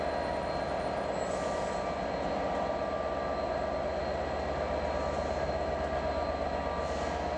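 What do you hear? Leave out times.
Class 67 diesel-electric locomotive, with its EMD V12 two-stroke engine, idling while standing at the platform.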